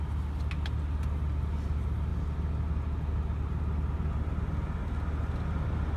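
Car driving at a steady speed, heard from inside the cabin: a steady low rumble of road and engine noise.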